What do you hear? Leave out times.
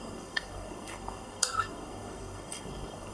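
Metal spoon clinking against a plate in a handful of short, separate clicks while eating.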